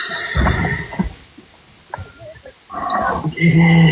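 A woman's voice close to the phone microphone: a breathy rush at the start, then after a quiet pause a held low hum, 'mmm', near the end.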